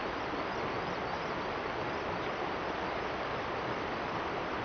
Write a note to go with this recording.
stream, On the embankment, Bird call, Zoom H2n MS+XY